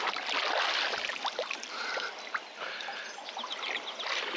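Water splashing as a large brown trout thrashes and is grabbed by hand at the surface, loudest in the first second, then easing to the wash of shallow river water.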